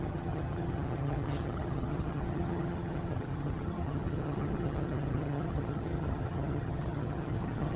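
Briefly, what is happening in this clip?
International 4900 bucket truck's diesel engine running steadily on the road, a continuous low rumble.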